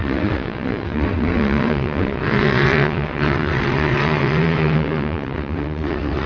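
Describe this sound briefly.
Monster truck's supercharged V8 engine revving hard, its pitch rising and falling again and again as the throttle is worked.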